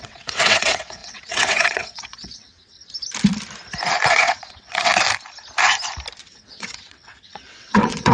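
Stainless steel corer twisting into crisp green peppers, the flesh crunching and squeaking as it is cut, in short strokes about once a second. A louder, denser run of crunches and knocks comes near the end.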